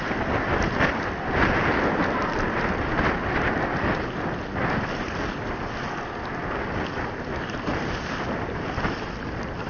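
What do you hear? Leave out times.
Wind buffeting the microphone, rising and falling in gusts, over choppy water splashing against the hull of a Hobie Pro kayak as it moves through rough water.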